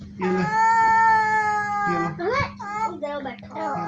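A baby's voice: one long drawn-out cry lasting about a second and a half and falling slightly in pitch, followed by several shorter rising-and-falling fussy cries.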